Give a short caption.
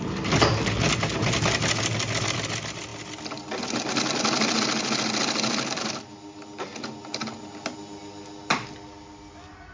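A bench grinder wheel hums steadily, and a leather sheath edge is pressed against it in several short scraping passes.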